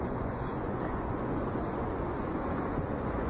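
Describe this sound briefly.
Steady rushing wind noise on the microphone over choppy river water, with no rhythm or clicks in it.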